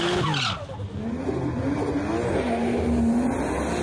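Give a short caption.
Turbocharged Nissan RB30 straight-six in a Holden VL Commodore doing a burnout.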